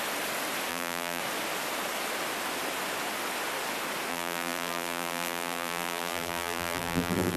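Steady rushing of a fast-flowing stream over its stony bed. In the last couple of seconds, gusts of wind buffet the microphone with low rumbling thumps.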